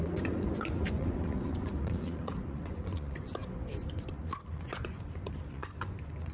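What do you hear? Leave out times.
Pickleball paddles striking the ball in a rally.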